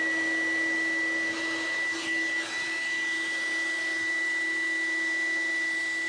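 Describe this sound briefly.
A few handling knocks.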